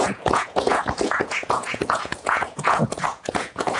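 A small group of people applauding: dense, irregular hand claps.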